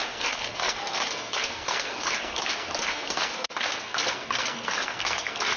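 Theatre audience applauding a ballet curtain call: dense, steady clapping from many hands.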